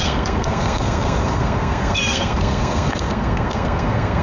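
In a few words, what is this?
woodpecker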